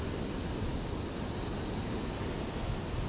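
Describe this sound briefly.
Steady rushing of wind on the microphone mixed with moving river water.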